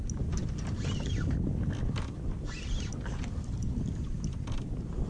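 Wind rushing on the microphone over water and small-boat noise at sea, steady throughout, with scattered light clicks.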